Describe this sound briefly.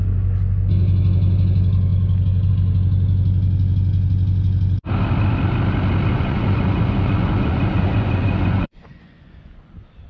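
Duramax LB7 6.6-litre V8 turbodiesel idling steadily, with a low hum.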